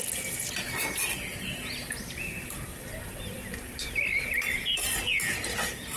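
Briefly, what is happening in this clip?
Batter-coated chicken strips deep-frying in hot oil in a metal wok.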